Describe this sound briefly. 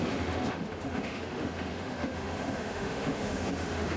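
Freight cars rolling slowly past over rough jointed track: steady clicking and clacking of wheels over the rail joints, with a few brief faint wheel squeals.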